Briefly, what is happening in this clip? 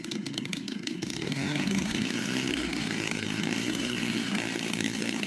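Engine of a half-scale radio-controlled Fokker D.VI biplane running on the ground.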